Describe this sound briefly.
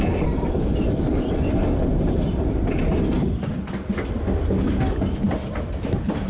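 Narrow-gauge White Pass and Yukon Route passenger train running, heard from aboard: a steady rumble of steel wheels on rail with scattered clacks.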